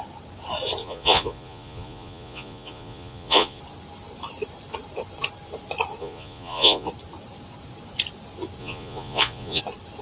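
Fingers picking through crispy kerupuk crackers in a bowl, with four or five sharp cracker snaps a couple of seconds apart among faint crackling and rustling.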